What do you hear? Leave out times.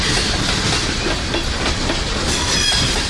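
Freight train's boxcars and tank cars rolling past, a steady deep rumble with the clickety-clack of wheels over rail joints.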